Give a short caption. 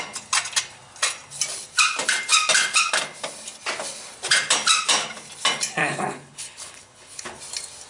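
Hand tools and metal exhaust parts clinking, knocking and scraping as a tractor's exhaust pipe and muffler are worked loose. A steady run of small knocks and scrapes, with a metal part ringing briefly now and then.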